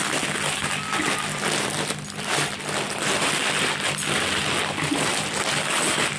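Clear plastic packaging bag rustling and crinkling as it is handled and opened by hand, with irregular crackles.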